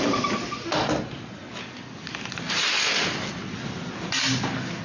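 Sliding glass balcony door being handled and slid open: a sharp click about a second in, a rush of noise a couple of seconds later, and a short loud scrape near the end.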